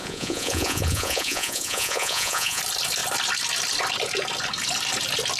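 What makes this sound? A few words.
urination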